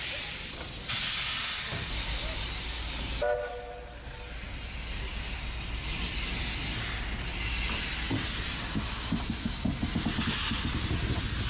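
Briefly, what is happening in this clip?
B6-class steam tank locomotive No. 2109 hissing steam.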